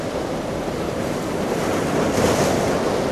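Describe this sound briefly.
Surf and choppy inlet water rushing, with wind on the microphone.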